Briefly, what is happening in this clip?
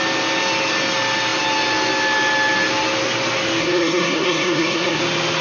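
Craftex CX125HC benchtop helical-head thickness planer running while a pine board feeds through it without hesitating.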